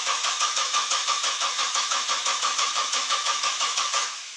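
Starter cranking a Nissan 240SX's four-cylinder engine over in a steady, even rhythm with a whine under it, without the engine catching, then stopping a little over three and a half seconds in. The engine is not firing because, by the owner's reckoning, it isn't getting fuel.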